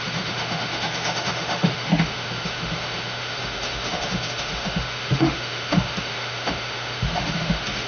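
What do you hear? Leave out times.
A knife skinning a Japanese sea bass fillet on a cutting board: scattered light taps and knocks over a steady low hum.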